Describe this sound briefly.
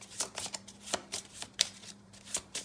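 A deck of cards being shuffled by hand.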